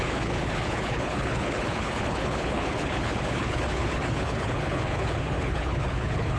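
Heavy rain on a semi-truck's cab and windshield, a steady hiss over the low steady rumble of the truck's diesel engine, heard from inside the cab.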